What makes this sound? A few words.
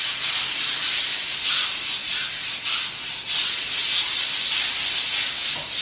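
sanding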